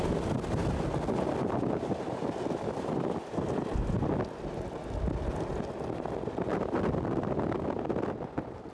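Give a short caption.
Heavy rain and wind noise on a vehicle driving through a thunderstorm.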